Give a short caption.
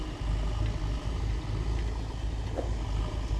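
Diesel engines of a JCB backhoe loader and a Powertrac Euro 50 tractor running steadily as the backhoe loads soil into the tractor's trolley.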